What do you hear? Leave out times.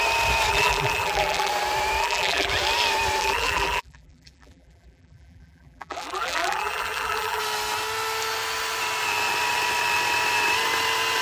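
Cordless battery-powered electric chainsaw running with a steady motor whine while cutting through a log.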